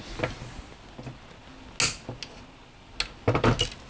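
Hand cutters snipping through the blaster's plastic shell: one sharp snap about two seconds in, then a smaller click and some brief handling noise near the end.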